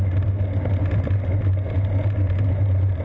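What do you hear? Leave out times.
Steady loud low rumble of wind and road vibration picked up by a seat-post-mounted GoPro Hero 2 in its housing as the bicycle rides along wet pavement.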